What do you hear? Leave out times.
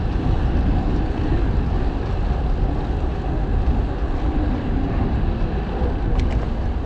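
Steady rushing of wind over the microphone of a camera riding on a moving bicycle, with low rumble from the ride.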